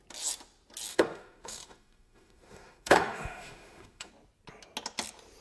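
Ratchet wrench working a cargo-rack mounting bolt and its coupler nut tight: a handful of separate metallic clicks and short scrapes, the loudest about three seconds in.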